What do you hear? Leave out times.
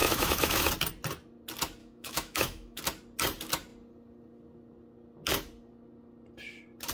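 1980 IBM Selectric III electric typewriter typing rapidly: its golf-ball typing element strikes the cardstock in fast runs of keystrokes, broken by a few short pauses. A steady motor hum shows through in the pauses.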